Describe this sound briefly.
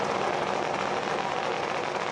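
A loud drag-racing engine running steadily.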